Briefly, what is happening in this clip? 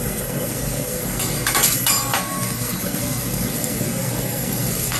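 Sliced zucchini and onion sizzling on a steel teppanyaki griddle while a chef stir-fries them with metal spatulas. Frequent sharp, irregular clicks and scrapes of the steel spatulas on the flat-top sound over the steady frying.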